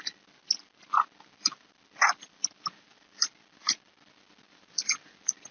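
Computer keyboard being typed on: a run of short, irregular key clicks, with a brief pause about two-thirds of the way through.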